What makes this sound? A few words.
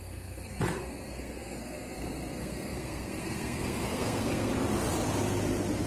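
excavator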